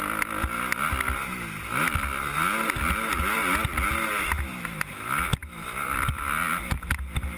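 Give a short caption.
Suzuki 250 motocross bike engine revving up and down as it is ridden hard around a dirt track, with wind noise on the microphone.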